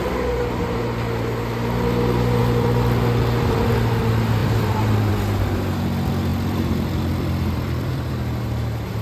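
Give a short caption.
Shoshin self-propelled airblast sprayer running, its Mitsubishi three-cylinder diesel engine driving the machine and the rear blower fan, which whines steadily over the engine while blowing out mist.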